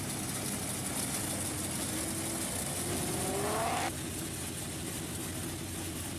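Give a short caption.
Classic American muscle cars running at low speed as they drive slowly past.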